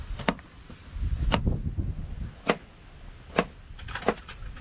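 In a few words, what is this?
knife chopping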